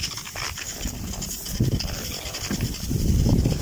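Cross-country skis sliding and crunching on packed snow, with hard breathing, growing louder in the last second or so.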